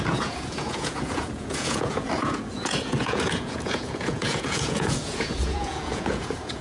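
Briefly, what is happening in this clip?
Cardboard packaging being handled and folded shut.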